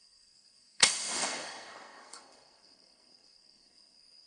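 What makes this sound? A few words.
gunshot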